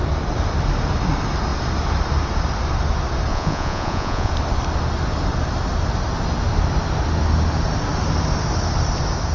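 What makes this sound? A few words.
ambient noise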